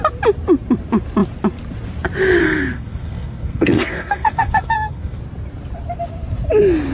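A person laughing in several quick bursts of short, falling 'ha-ha' pulses, with breathy gasps between them and a sharp click about three and a half seconds in.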